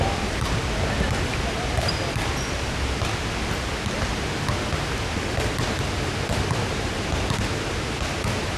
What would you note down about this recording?
in the basketball court next to the stream, Zoom H4n + Rode NT4